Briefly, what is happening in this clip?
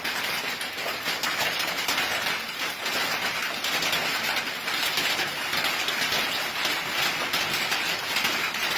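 Hailstorm: hailstones and rain pelting down, a loud, dense, steady clatter of countless small impacts.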